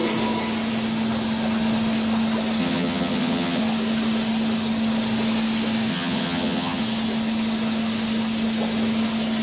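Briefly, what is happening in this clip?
Pulp-moulding production-line machinery running steadily: a constant hum under an even hiss, with a couple of faint clicks.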